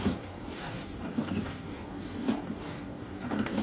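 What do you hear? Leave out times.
Baby doorway jumper creaking and knocking in the door frame at irregular intervals as the baby spins and bounces in it.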